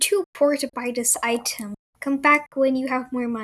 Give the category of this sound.
Speech > Solo speech